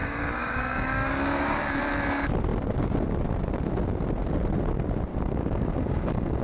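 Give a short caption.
Motorcycle on the move, heard from the bike. The engine note climbs again and again as it accelerates.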